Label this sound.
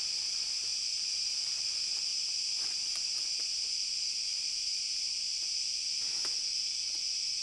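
insects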